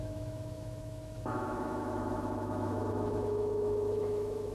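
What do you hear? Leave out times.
Tam-tam ringing with many overlapping metallic tones.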